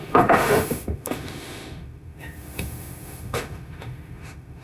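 Hand work on a chainsaw's clutch side: a sharp knock at the start and a short scraping rattle about half a second in, then scattered light clicks and taps of tools and parts being handled.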